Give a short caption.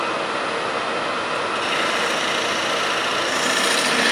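Wood lathe running with a hand-held turning tool cutting into a spinning oak blank, the rough scraping of the cut coming in four stretches between quieter spells of the lathe's hum.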